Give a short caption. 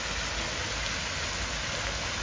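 Park fountain: many thin jets falling back into a shallow pool, a steady rain-like splashing and patter of water.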